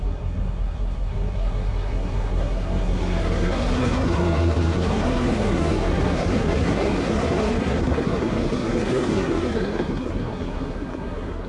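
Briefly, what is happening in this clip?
Freight train headed by a pair of EMD diesel-electric locomotives (a G16 and a G26) passing close by. The locomotives' low engine rumble builds as they approach.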